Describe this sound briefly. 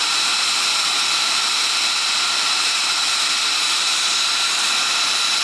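F-35 fighter jet's F135 turbofan on takeoff.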